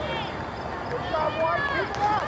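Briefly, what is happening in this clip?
Open-air voices of players and spectators calling and talking across a soccer field.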